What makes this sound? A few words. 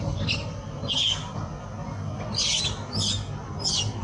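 monkey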